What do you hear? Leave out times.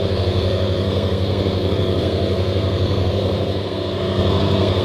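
Fishing boat's engine running steadily under way.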